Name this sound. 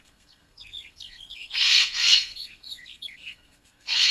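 treepie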